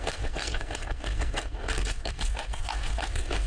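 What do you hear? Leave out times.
Close-miked chewing of a mouthful of sesame seeds.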